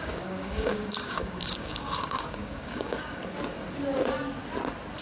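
Crunchy biting and chewing close to the microphone, with about six sharp crunches at irregular intervals, roughly one a second.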